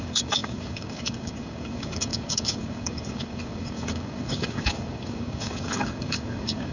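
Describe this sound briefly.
Plastic Lego bricks clicking and clattering as they are picked from a loose pile and pressed together. The clicks are scattered and come a few at a time.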